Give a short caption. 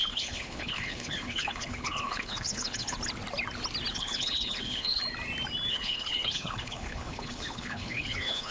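Many birds chirping and singing at once, with rapid repeated trills and sharp calls overlapping without a break, over a steady rush of water and a faint low hum.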